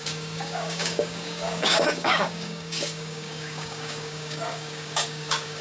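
Microwave oven with a newly replaced high-voltage transformer starting to heat, its steady low hum setting in at once as the transformer and magnetron are powered. About two seconds in come a few short, loud bursts of noise, and there are scattered light clicks.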